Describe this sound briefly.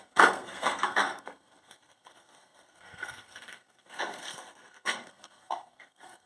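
Irregular crunching and scuffing of footsteps on grit and debris on a concrete bunker floor, with a small-room echo.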